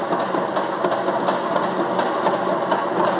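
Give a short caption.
Several parai frame drums beaten fast by a troupe, making a dense, continuous roll of strokes with no break.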